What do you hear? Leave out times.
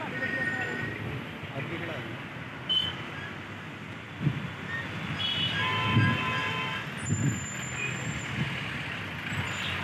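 Road traffic noise at a busy junction.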